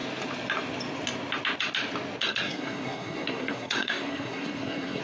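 A metal spoon clinking against steel about a dozen times, in short irregular taps bunched through the middle, as spoonfuls of spice powder are added to a steel kadai. A faint steady hiss runs underneath.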